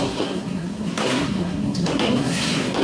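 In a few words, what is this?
plastic handling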